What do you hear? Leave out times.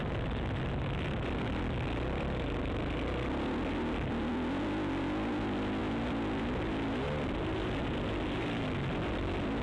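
Motocross bike's engine heard on board, revving up and down over and over as the rider works the throttle and gears around the track. It is loud, pinned at the recording's limit throughout.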